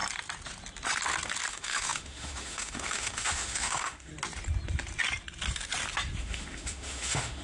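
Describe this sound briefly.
Cardboard boxes of tiles being handled: they are slid and lifted off a scooter's footboard and set down, giving irregular scraping, rustling and knocking of cardboard and tile.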